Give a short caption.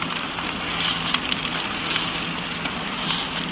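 Pillow-type flow-wrap packing machine running a test wrap.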